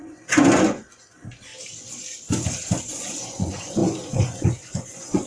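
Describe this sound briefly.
Kitchen tap running into a stainless steel sink while hands are rinsed under the stream, with irregular splashing.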